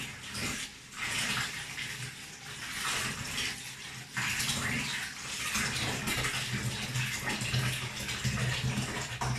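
Bath tap running hot water into a bathtub topped with bubble-bath foam, with a steady splashing rush.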